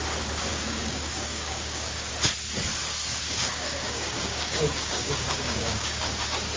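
Spray foam insulation gun spraying polyurethane foam between wooden joists: a steady, loud hiss, with two short, sharper spurts about two and three seconds in, over a faint low hum.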